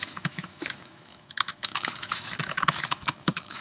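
Typing on a computer keyboard: a run of quick key clicks, with a short pause about a second in before the typing picks up again.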